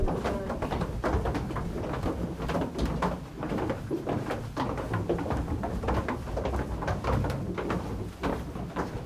Wieliczka, Poland - Salt Mine Vertigo